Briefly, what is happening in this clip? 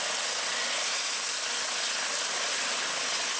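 Eurocopter EC135 helicopter running on the ground before take-off, its twin turbine engines and turning main rotor making a loud, steady noise with a strong hiss.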